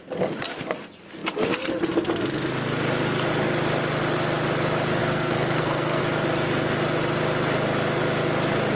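Mountfield SP470 lawnmower's petrol engine starting from cold after sitting unused for a long time: a few clacks, then it catches about two seconds in and settles into a steady run.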